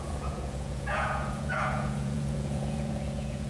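Beagles baying while running a rabbit. One bay tails off at the start, then two short bays come a second or so in, close together.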